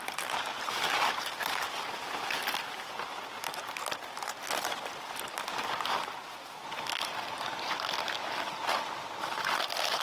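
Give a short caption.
Fresh cabbage leaves being snapped and torn off the heads by hand: irregular crisp cracks and crunches.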